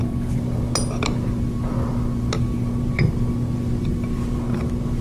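Ringing from a metal clank dies away at the start, then about four light metallic clicks and taps come as the steel pump parts and wrench are handled, over a faint steady hum.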